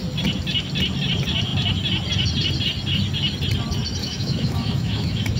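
Frogs calling in a chorus: a rapid, evenly pulsed calling at about three to four pulses a second that fades about three and a half seconds in, over a low steady rumble.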